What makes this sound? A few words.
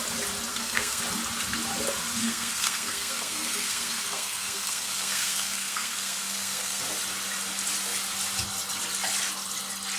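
water tap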